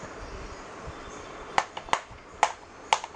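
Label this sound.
tapping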